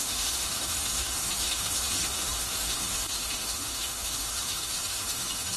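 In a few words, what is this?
faucet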